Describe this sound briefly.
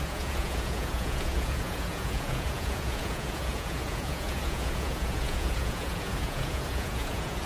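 Heavy rain falling steadily: an even, constant hiss with no separate drops or thunder standing out.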